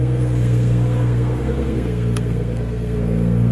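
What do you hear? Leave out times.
Nissan GT-R R35's twin-turbo V6 running at low revs as the car creeps forward on light throttle. The engine note shifts slightly a couple of times.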